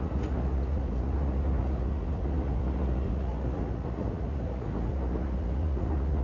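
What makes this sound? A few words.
traffic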